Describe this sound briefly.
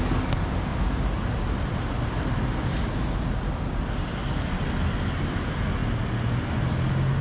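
Steady city street traffic: cars and buses driving past, with road noise and engine hum.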